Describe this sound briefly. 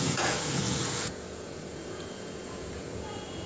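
Oil sizzling steadily as battered cauliflower pieces deep-fry in a steel kadai, with a few sharp clinks of a metal slotted spoon against the pan.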